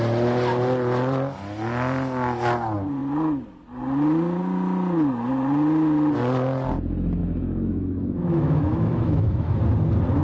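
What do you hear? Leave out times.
Ford GT's twin-turbo 3.5-litre V6 revving hard while the car slides through snow, its pitch climbing and falling again and again as the throttle is worked.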